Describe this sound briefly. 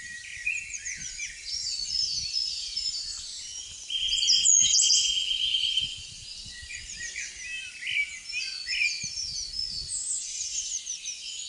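Several songbirds singing at once, a busy mix of high chirps and warbled phrases.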